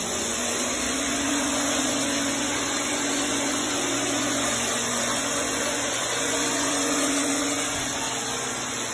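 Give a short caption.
Genesis 2.6 HOCl atomizer (electric fogger) starting up.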